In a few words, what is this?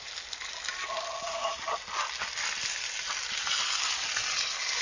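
frying pan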